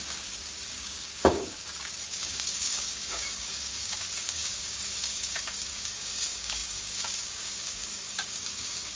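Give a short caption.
Beef steak and asparagus sizzling on a hot flat-top griddle.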